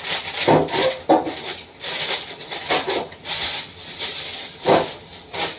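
Food containers and bags being handled on a kitchen counter while a fridge is being restocked: scattered light knocks and rustling, with one sharper knock about five seconds in.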